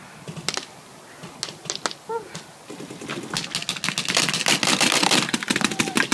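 Paintball markers firing: a few single sharp pops, then from about halfway on a rapid string of shots, roughly ten a second.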